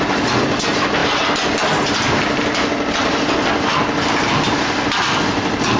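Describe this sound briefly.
Automatic thermocouple paper-tube assembling machine running: a steady hum under continuous rapid rattling and clacking from its chain conveyor and the paper tubes it carries.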